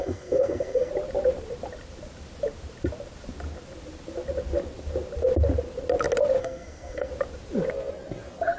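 Underwater water noise picked up by a submerged camera: irregular gurgling and bubbling with scattered clicks and knocks. The loudest knock comes about five seconds in, followed by a cluster of clicks.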